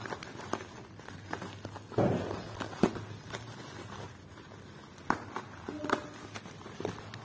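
Plastic packing wrap and tape crinkling and rustling as it is cut and pulled open with scissors, with irregular snips and clicks and a longer rustle about two seconds in.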